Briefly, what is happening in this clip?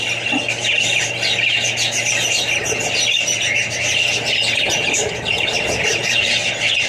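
Caged budgerigars chattering without a break: dense, overlapping chirps and squeaky warbles.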